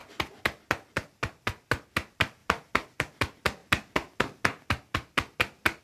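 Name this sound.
hand percussion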